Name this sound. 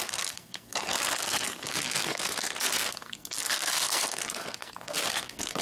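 plastic bag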